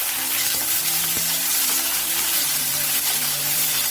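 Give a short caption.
Sliced onion sizzling steadily in hot oil in an aluminium kadai, stirred with a wooden spoon as it sautés.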